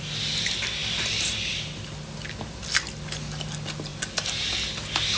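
A person chewing a mouthful of raw banana blossom salad, crisp crunching that comes in two spells, with a few light clicks in between.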